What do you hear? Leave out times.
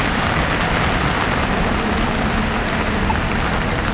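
Heavy freezing rain falling, a dense steady hiss over a low rumble.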